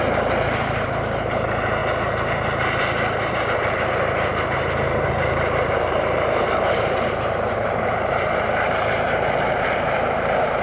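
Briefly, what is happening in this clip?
Airbus Helicopters H135 air ambulance approaching.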